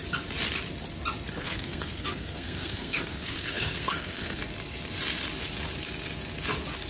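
Meat sizzling on a charcoal grill grate, a steady hiss with fat crackling and popping at irregular moments.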